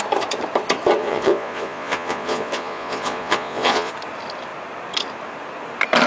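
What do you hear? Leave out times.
Socket ratchet clicking in short strokes as screws are backed out of a metal panel.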